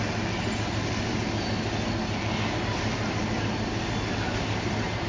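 Steady low hum under an even hiss, with a few faint short high chirps over the top: outdoor background noise with no single event standing out.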